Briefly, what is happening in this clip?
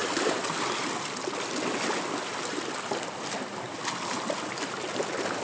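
Lake water sloshing and splashing around people wading in the shallows among shoreline boulders, with a few louder splashes now and then.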